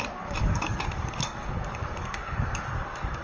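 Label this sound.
pressure cooker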